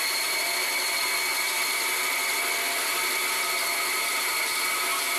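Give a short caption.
Bandsaw running steadily while its blade slowly cuts through a wooden block held on a vacuum jig, with a steady whine. The vacuum pump holding the block to the jig runs at the same time.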